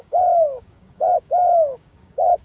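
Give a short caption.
Spotted dove cooing over and over.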